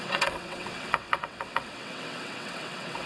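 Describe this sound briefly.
Small metal clicks and taps from a screwdriver and parts being handled in a chainsaw's plastic housing during reassembly.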